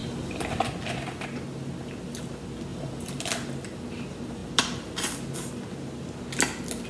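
Boiled crawfish shells cracking and snapping as they are peeled by hand: a few sharp, irregular cracks, the strongest two near the end, over a steady low hum.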